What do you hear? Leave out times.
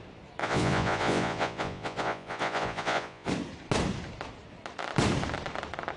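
Aerial fireworks: shells bursting one after another in a steady barrage of sharp bangs, several close together at times, with crackling between the louder reports.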